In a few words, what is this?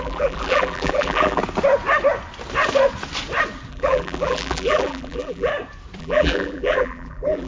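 dog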